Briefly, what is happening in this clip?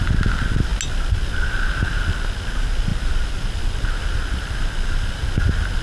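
Low, uneven rumble of wind and handling noise on a camera microphone.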